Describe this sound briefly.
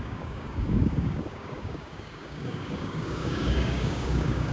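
Road traffic on a city street: cars passing with engine and tyre noise.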